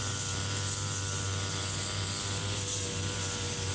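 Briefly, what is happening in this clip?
Backpack brush cutter's small engine running steadily at high speed while its cutting head trims weeds and grass.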